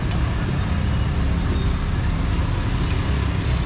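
Steady street traffic noise, a constant low rumble of passing engines with a few faint clicks.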